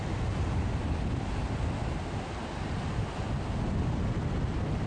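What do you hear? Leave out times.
Ocean surf washing in and out over the shallows, a steady rushing hiss, with wind rumbling on the microphone.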